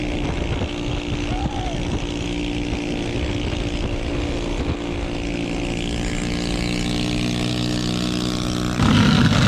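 Minibike's small engine running at a steady speed, then about three quarters of the way in it suddenly gets louder and rougher as the throttle is opened.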